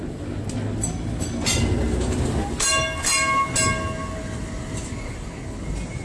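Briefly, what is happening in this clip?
Vintage electric tramcar running close by: a steady low rumble from the wheels on the rails, broken by sharp metallic clacks that ring briefly.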